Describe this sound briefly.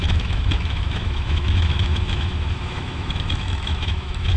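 Touring motorcycle engine running steadily at cruising speed, a deep steady rumble under a constant rush of wind.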